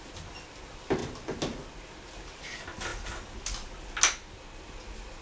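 Kitchen cupboard and jars being handled: a few separate knocks and clinks, the loudest about a second in and a sharp click about four seconds in, over a faint low hum.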